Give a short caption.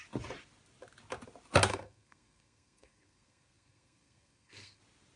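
A cat biting and tearing pieces off the rim of a cardboard box.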